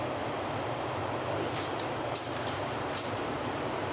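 Water splashing lightly three or four times as a koi is let go from the hands into a tub, over a steady background hiss.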